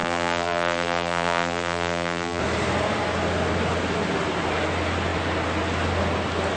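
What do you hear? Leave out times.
Steady rushing harbour ambience at a ship departure, a wash of wind and faint distant voices.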